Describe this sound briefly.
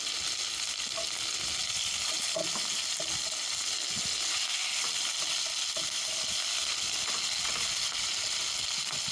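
Pieces of venison tenderloin sizzling in hot oil in a cast-iron skillet.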